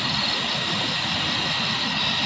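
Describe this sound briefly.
Steady insect drone in the trees, with scattered short, falling high chirps from small birds.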